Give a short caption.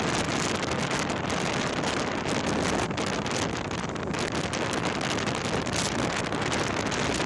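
Strong sea wind buffeting the phone's microphone: a loud, continuous rushing rumble that swells and eases a little.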